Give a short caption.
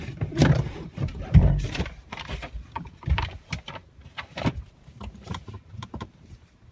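Irregular small clinks, knocks and rattles of household items being handled and packed away.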